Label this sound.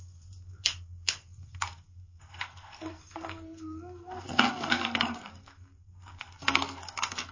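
nut cracking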